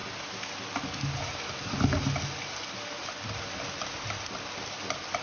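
Carrot strips and diced ginger sizzling steadily in oil in a frying pan over low heat. A few light taps of wooden chopsticks on the pan come through as the pieces are spread out.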